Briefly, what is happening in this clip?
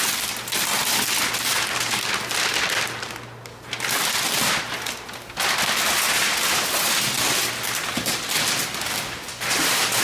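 Large sheets of wrapping paper being pulled and torn away by hand, crackling and rustling in repeated loud bursts.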